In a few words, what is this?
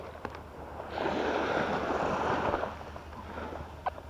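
ocean waves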